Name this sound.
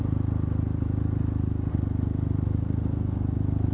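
snowmobile engine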